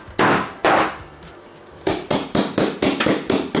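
Metal loaf pan full of cake batter knocked down onto a countertop to level and settle the batter: three sharp knocks in the first second, a short pause, then a quicker run of knocks about five a second from about two seconds in.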